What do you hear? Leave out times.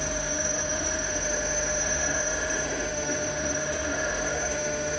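Elevator traction machine running through a full trip of about ten floors.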